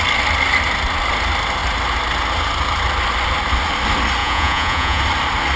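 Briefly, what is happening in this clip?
Kart engine running continuously under racing load, heard from on board the kart with wind noise on the microphone.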